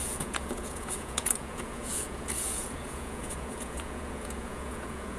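Soft rustling and rubbing of a folded paper strip being creased and smoothed flat by hand against a wooden tabletop, with a few light ticks.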